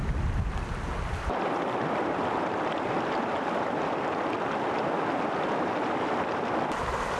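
Shallow creek rushing over rocks, a steady hiss of water, with wind rumbling on the microphone at the start and again near the end.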